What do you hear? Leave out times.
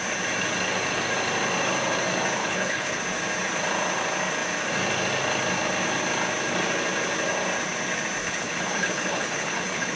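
Milling machine spindle running while an end mill cuts a flat on a round metal sleeve, a steady whine.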